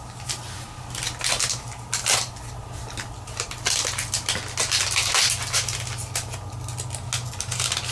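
Japanese Pokémon card booster pack's foil wrapper crinkling and tearing as it is torn open by hand: a run of sharp crackles that thicken about halfway through and again near the end.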